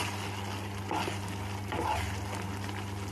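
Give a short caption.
Wooden spatula stirring wet Maggi noodles and peas in a coated kadhai on the gas. A few short knocks and scrapes of the spatula against the pan stand out.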